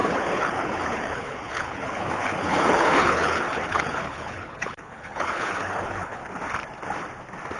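Small waves washing and lapping over a pebble-and-rock shoreline, with wind buffeting the microphone; the wash swells about two and a half seconds in.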